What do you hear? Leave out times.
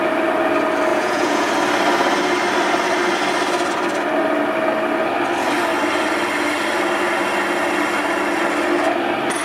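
Small hobby lathe's DC motor running with a steady, slightly wavering whine while a hand-held turning tool scrapes an aluminium rod.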